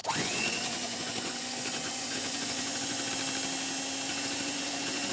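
Electric hand mixer switched on about half a second in, its motor spinning up quickly to a steady high whir as its two wire beaters whisk raw eggs, then switched off just at the end.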